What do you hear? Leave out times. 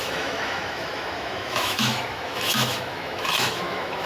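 Kitchen knife slicing onion halves into thin strips on a cutting board: a sharp tap each time the blade goes through and meets the board.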